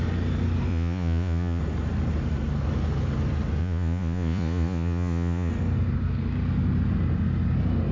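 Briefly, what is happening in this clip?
ATV engine running as the quad rides along a dirt trail, a steady low drone heard from on board, its note rising and falling a little as the throttle changes.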